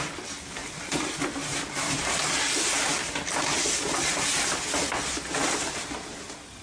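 Rustling and light knocks of purchases being rummaged through and handled, loudest about two seconds in, then growing quieter.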